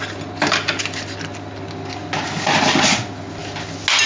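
Dry, uncooked lasagna sheets clicking and clattering as they are handled and laid into a ceramic baking dish: a few sharp clicks, a small cluster in the middle, and the loudest click near the end.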